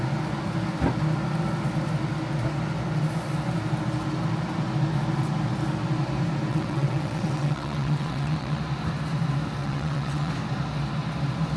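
Steady low mechanical hum with the sizzle of skewered eel grilling over charcoal.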